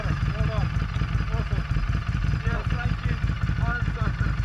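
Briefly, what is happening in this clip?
Learner motorcycle engine running during a slow cornering exercise.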